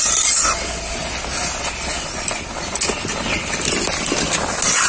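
Metal spatula stirring wet greens in a metal pot over a faint sizzling hiss, with soft scrapes and a few clicks against the pot. The scraping is busiest at the start and again, louder, near the end.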